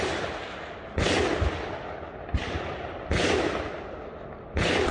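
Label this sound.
rifle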